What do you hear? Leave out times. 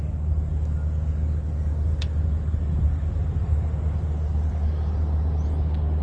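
Pickup truck engine idling steadily, a low even hum.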